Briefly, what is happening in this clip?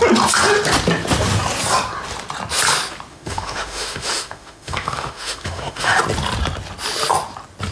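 Boston terrier panting and making short excited vocal sounds while it plays, amid scattered knocks from toys and paws.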